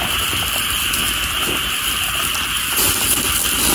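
Steady trilling of night insects in the background, with a few faint clicks late on.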